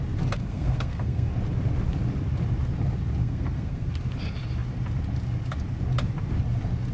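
Steady low road rumble of a moving car, heard from inside the cabin, with scattered small clicks and knocks.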